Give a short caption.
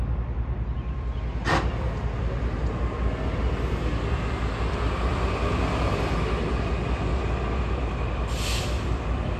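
Diesel city buses in street traffic. Air brakes hiss in short bursts.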